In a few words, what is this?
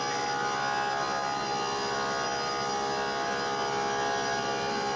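TV lift motor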